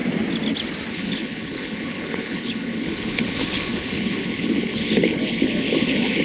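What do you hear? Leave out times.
A voice singing long, drawn-out held notes that slide down at their ends.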